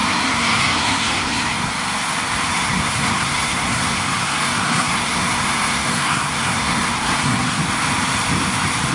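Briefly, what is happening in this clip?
Strong snowstorm wind blowing steadily, buffeting the microphone with a rumbling low end.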